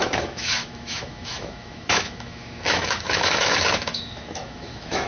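Metal handling clatter: clinks, knocks and gritty scrapes as an iron ring stand is shifted about on a sand-strewn sheet-metal tray, with a longer scraping stretch about two and a half seconds in and a loud cluster of knocks near the end.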